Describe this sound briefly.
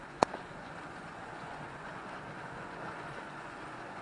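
Model train of BOC tank wagons running along the layout's track, a steady rolling noise of the wheels and motor.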